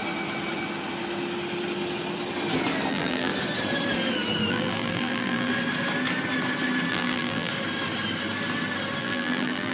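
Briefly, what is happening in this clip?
Parkside PWH 2800 B2 electric roller shredder running with a steady motor hum.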